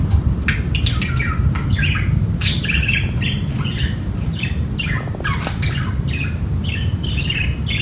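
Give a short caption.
Budgerigar chattering quietly in a run of short chirps and twittering notes.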